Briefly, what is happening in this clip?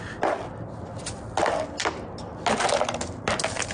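A small wooden toy mallet knocks on a gingerbread house several times, irregularly: about six sharp, short cracks as the gingerbread breaks.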